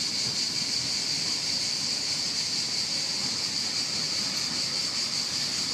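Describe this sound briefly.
Cicadas in the trees keeping up a loud, steady, high buzzing chorus.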